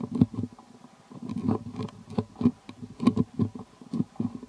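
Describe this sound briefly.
Young long-tailed macaque chewing food close to the microphone: a run of irregular, quick clicks and soft crunching thuds with short pauses between them.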